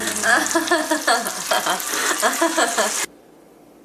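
Hot oil in a deep fryer sizzling and bubbling hard around a large potato fry, with voices mixed in. It cuts off abruptly about three seconds in, leaving quiet room tone.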